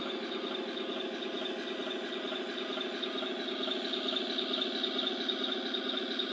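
Simulated tank engine sound from the 1/16 Tiger I RC tank's onboard sound unit, playing steadily through its small speakers while the model crawls slowly and pivots.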